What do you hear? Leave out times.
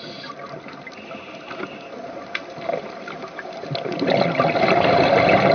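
Scuba diver breathing through a regulator underwater: three bubbling exhales.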